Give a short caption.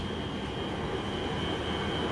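Siemens Nexas electric suburban train running in alongside the platform, its rumble on the track growing louder as it nears.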